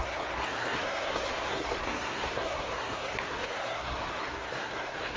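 Shallow stream water rushing over rocks and gravel, a steady even rush, with a single sharp click about three seconds in.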